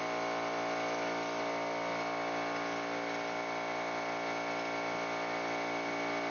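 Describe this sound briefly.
Compressed air hissing hard from an air-hose blow gun, blowing dirt off a 1/5-scale gas RC truck.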